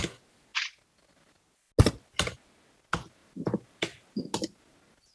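Computer keyboard being typed on: about ten faint, irregular keystrokes.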